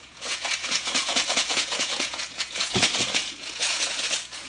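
Rapid crinkling and rustling of a plastic jelly bean packet being handled, with a single knock about three seconds in.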